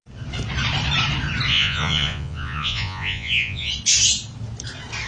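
Parakeet chicks in a nest box making raspy, scratchy begging calls in quick runs, with one louder, sharper squawk about halfway through.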